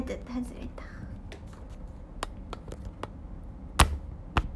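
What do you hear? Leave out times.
Scattered sharp clicks and taps, consistent with handling of the phone and earphone microphone.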